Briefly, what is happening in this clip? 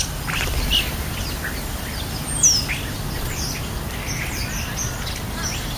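Scattered short chirps and calls of European starlings and house sparrows at a feeding pile, over a steady low rumble.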